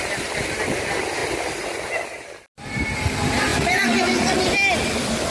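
Outdoor street ambience with a steady low rumble of wind on the microphone. After a sudden break about two and a half seconds in, passers-by can be heard talking over it.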